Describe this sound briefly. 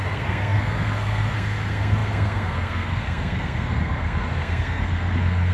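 Steady low rumble of engines and road traffic.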